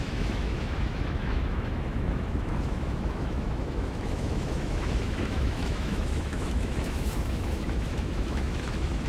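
Volcanic lava-planet ambience: a deep, steady rumble with a faint crackle above it.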